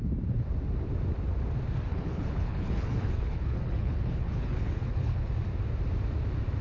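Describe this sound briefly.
Wind buffeting the microphone: a loud, steady, deep rushing with hiss above it and no let-up.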